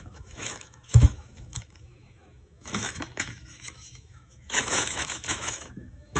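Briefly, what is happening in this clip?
Tissue paper in a shoebox rustling and crinkling in irregular bursts as a sneaker is handled.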